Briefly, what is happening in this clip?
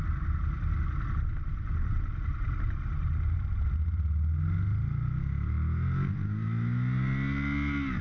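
Aprilia Futura's 1000 cc V-twin engine pulling steadily under way.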